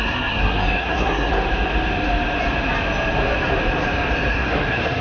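Metro train pulling into an underground platform: a loud, steady rumble with a whine that eases slightly lower.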